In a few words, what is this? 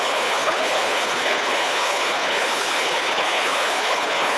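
freight train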